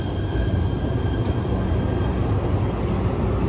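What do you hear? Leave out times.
PATH PA5 subway train running in the underground station.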